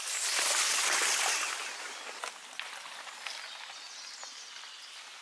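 Small woodland stream running over stones, with a mountain bike's tyres rolling past on the dirt trail and swelling the hiss about half a second in. A few short bird chirps.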